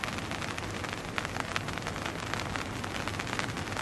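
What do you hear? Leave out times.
Steady shoreline ambience: a dense fine crackle over a low, even hum.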